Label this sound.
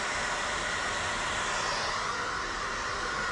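hair dryer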